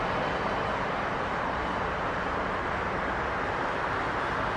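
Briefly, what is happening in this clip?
Busy street traffic: a steady, unbroken hum of car and van engines and tyres in slow, congested traffic.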